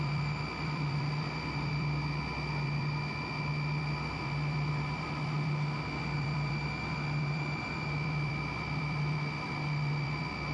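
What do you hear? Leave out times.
Cabin noise of a Tupolev Tu-134B-3 in flight: its two rear-mounted Soloviev D-30 turbofans give steady high whining tones over an even rush of noise.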